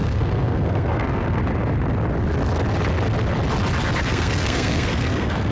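Dramatized asteroid-impact explosion: a blast hits right at the start and carries on as a loud, continuous rumble of the shock wave, with a brighter crackle of debris around the middle.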